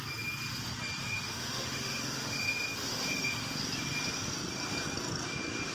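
A high beep repeating about one and a half times a second, like a vehicle's reversing alarm, over a steady low rumble.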